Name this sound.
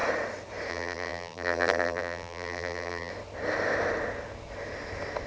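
breathing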